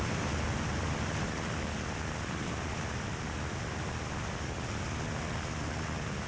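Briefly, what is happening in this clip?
Piper Super Cub floatplane's air-cooled flat-four engine and propeller droning steadily in cruise, with heavy wind rush buffeting the microphone.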